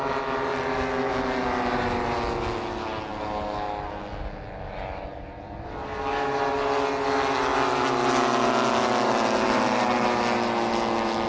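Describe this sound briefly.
Propeller engines of several large-scale radio-controlled WW2 fighter models flying overhead, their pitches weaving together.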